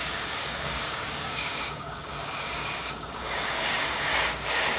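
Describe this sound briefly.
Airbrush hissing steadily as it sprays gray paint.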